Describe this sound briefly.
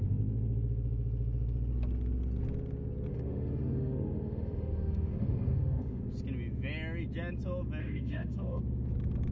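Scion FR-S's 2.0-litre flat-four boxer engine through a Tomei full titanium exhaust, headers and joint pipe, heard from inside the cabin, revving up and down through gear changes.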